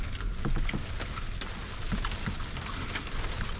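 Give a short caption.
A metal spoon clicking and scraping now and then in a small stainless steel pot of ramen, over a steady low rumble.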